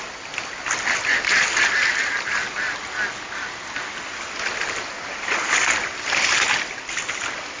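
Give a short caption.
Geese honking.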